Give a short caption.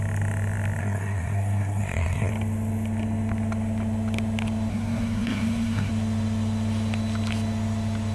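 Steady low electrical hum, like mains hum.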